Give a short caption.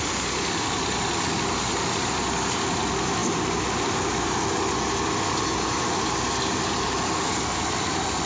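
Tractor engine running steadily, driving a PTO-powered corn sheller whose drum adds a dense mechanical whirr, with a low rhythmic throb.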